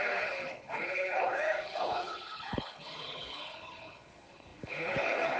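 A ewe and her newborn lambs bleating in a series of soft, pitched calls, with a quieter lull a little past the middle. The ewe is close by as she takes to both lambs.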